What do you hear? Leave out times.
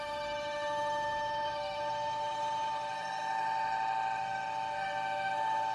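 Civil defense sirens sounding a steady, held tone with several pitches together, with fainter sirens rising and falling beneath it. They mark the 10 November moment of silence.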